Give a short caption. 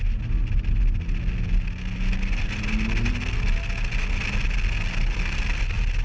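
BMW car engine rising and falling in pitch as the car accelerates and slows between cones, under a heavy low wind rumble on a microphone mounted outside the car.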